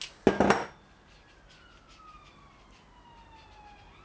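Clattering metal clinks and knocks for about half a second near the start, as the freshly greased bicycle pedal and tools are handled on the bench. Then a faint high tone slides slowly down over a couple of seconds and rises again near the end.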